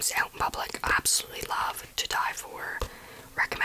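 A woman whispering close to the microphone, in ASMR style, with a sharp click about three seconds in.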